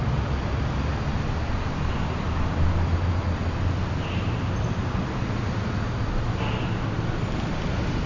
Cra., Medellín, Belén, Medellín, Antioquia, Colombia - Parqueadero de noche
Los grillos con los carros son los sonidos mas permanetes, en este de brea y saflato mojados por la lluvia, por lo cual se siente mucha calama en la compocion.